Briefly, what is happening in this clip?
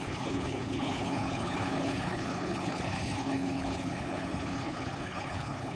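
Cat 349E hydraulic excavator's diesel engine running steadily under load as it digs and swings.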